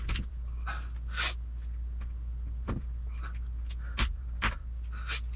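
Sharp clicks and light handling noises of small plastic ball cups being trimmed to size and set down on a work mat, the two loudest snaps close together about four seconds in, over a steady low hum.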